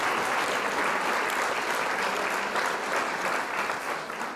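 Applause, many hands clapping densely, fading out near the end.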